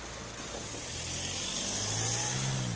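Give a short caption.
Road vehicles driving past over a level crossing.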